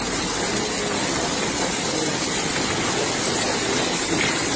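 Heavy rain mixed with hail pelting a street and pavement, a loud steady hiss that cuts off suddenly at the very end.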